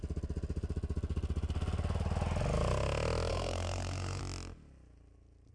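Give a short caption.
KTM SX-F 250 single-cylinder four-stroke dirt bike with an Akrapovič exhaust, accelerating past.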